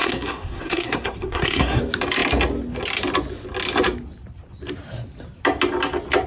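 Ratchet head of a click-type torque wrench clicking quickly as the handle is swung back and forth, snugging the clutch pressure-plate bolts. The clicking comes in runs, stops about three and a half seconds in, and starts again near the end.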